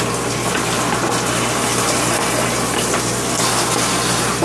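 Plastic spoon stirring a thin, liquid dipping sauce in a plastic bowl: a few scattered light clicks over a steady hiss.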